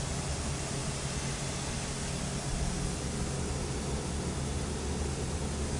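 Isuzu 4JJ1X four-cylinder diesel engine of a Multiquip DCA70 generator running steadily, a constant low drone.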